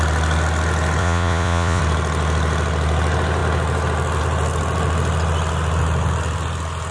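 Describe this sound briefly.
Diesel engine of a County four-wheel-drive tractor working under load while pulling a plough, a steady low hum.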